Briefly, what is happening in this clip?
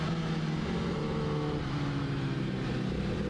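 Kawasaki ZX-10R inline-four sport bike engine through an Akrapovic full exhaust, heard from on board, revving up and down over and over as the bike is ridden through a run of corners. The pitch climbs on the throttle and drops off going into bends.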